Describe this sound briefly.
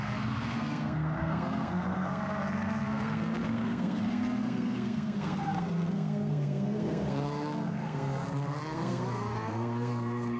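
Several folkrace cars' engines revving and racing together, their notes rising and falling as they accelerate and lift. Tyres skid on the loose track surface.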